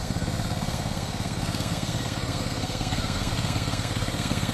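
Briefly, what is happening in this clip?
Power tiller's single-cylinder diesel engine running steadily under load as it drives a rotavator through wet paddy mud.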